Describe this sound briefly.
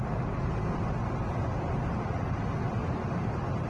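Steady road rumble of a car driving through a highway tunnel, heard from inside the cabin.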